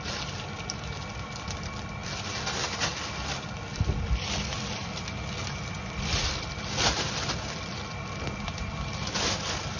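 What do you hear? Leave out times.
Kitchen handling sounds: scattered soft knocks and taps as eggplants are handled on a wooden cutting board.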